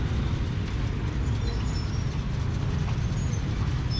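Steady low rumble of motor-vehicle traffic on a busy city street, with a few faint short high chirps or squeaks over it.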